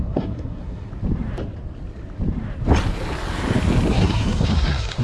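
Wind buffeting the microphone on a small open boat, with water knocking against the hull. About two and a half seconds in, a rushing hiss starts suddenly and holds.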